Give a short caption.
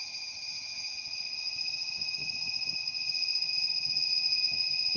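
HK-600GT electric RC helicopter spooling up on the ground.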